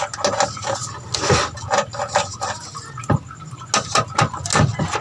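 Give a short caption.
Irregular light clicks and taps of hands and a tool working over an LED TV's backlight panel.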